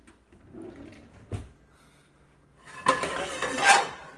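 Kitchen cookware and utensils being handled: one knock, then about a second later a second of loud clattering and clinking, with a little metallic ringing.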